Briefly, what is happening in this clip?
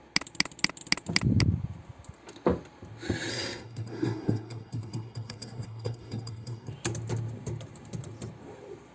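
Typing on a computer keyboard.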